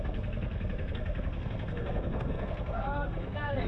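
A fishing boat's engine running steadily with an even beat. Men's voices talk over it in the second half.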